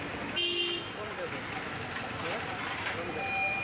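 Busy street ambience: background chatter of voices with two short vehicle horn toots, one about half a second in and a second, higher one near the end.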